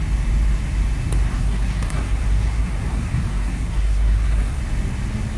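Steady low background rumble, with a few faint mouse clicks about a second in.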